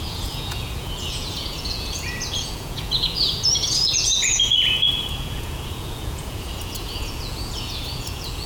Court-St.-Étienne, Belgique - In the forest
Spring time ambiance in a timberland, distant sound of forest birds as Common Chaffinch and Common Chiffchaff.
Court-St.-Étienne, Belgium, 16 April 2018